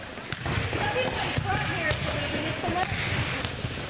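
Gym court sounds: volleyballs being hit and bouncing on the hard court floor, a sharp smack or thump every so often, over indistinct background voices of players talking.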